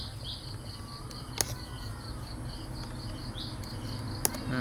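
Cricket chirping steadily in the background, a high chirp repeated several times a second, over a low steady hum. A couple of faint clicks.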